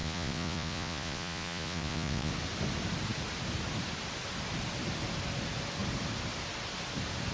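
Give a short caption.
Wind on a nest camera's outdoor microphone: a steady hiss with a low rumble that gusts up and down.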